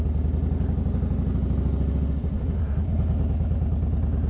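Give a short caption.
Motorcycle engine idling steadily with an even, rapid low pulse.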